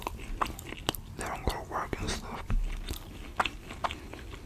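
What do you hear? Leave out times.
Close-miked chewing and wet mouth clicks of a person eating a meal, with many sharp clicks throughout.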